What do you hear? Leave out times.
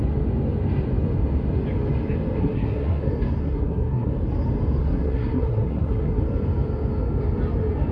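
Steady low rumble of city traffic.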